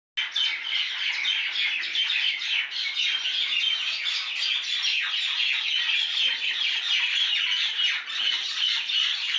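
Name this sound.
birds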